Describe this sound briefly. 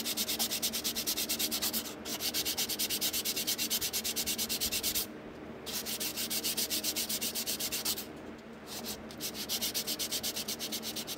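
Sandpaper on a sanding block rubbed back and forth in fast strokes over body filler on a plastic model-car fender, blending the filled seam smooth.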